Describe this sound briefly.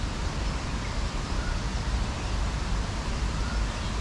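Steady background ambience with a low rumble and faint scattered chirps.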